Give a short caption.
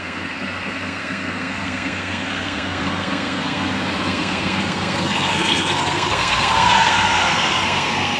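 A railway track-relaying machine carrying concrete sleepers, its diesel engine running as it rolls along the rails.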